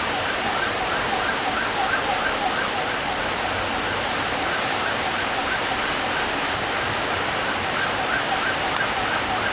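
Heavy rain pouring down in a steady hiss, with a siren wailing in a fast rise-and-fall, about three cycles a second.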